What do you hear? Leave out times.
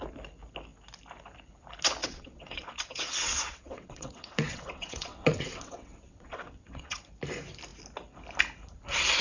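Close-miked eating sounds of a person eating Korean fire noodles: wet chewing with mouth clicks and smacks, broken by several longer noisy slurps of the noodles.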